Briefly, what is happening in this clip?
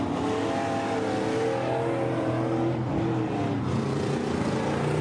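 Several V8 dirt-track stock cars racing together, their engines running hard with pitch rising and falling over and over as they accelerate and ease off.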